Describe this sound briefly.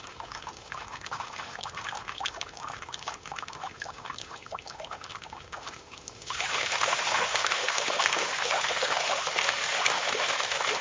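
Small fountain jets from a ring of copper tubing falling and splashing into a shallow basin of water. The splashing slowly weakens as the jets sink to a low dribble.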